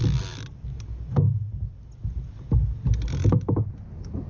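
Knocks and scrapes of gear being handled against a plastic fishing kayak, with two short hissing rushes, one at the start and one about three seconds in.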